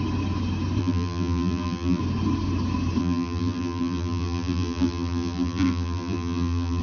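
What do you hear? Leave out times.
Commercial wok range running with a steady low rumble, while battered pork slices fry in the oil of the wok.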